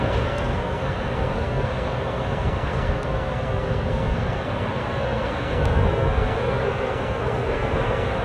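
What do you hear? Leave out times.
Cat 304D mini excavator running steadily as it works its arm and bucket, a high whine held over the engine's low rumble.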